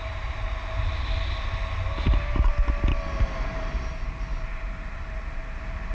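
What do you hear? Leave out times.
Airflow buffeting the microphone of an action camera on a tandem paraglider in flight.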